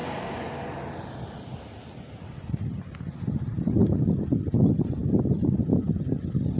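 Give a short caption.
A car passing by.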